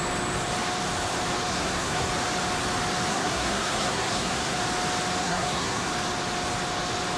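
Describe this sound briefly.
Electric motor and propeller of an FPV fixed-wing RC plane whining steadily under loud wind rush on the onboard camera's microphone.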